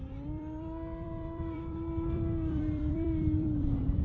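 Brushless electric motor and propeller of an E-flite Extra 300 3D RC plane whining in flight. The pitch steps up about half a second in as the throttle comes up, holds, then sags slightly near the end, over a low rumble.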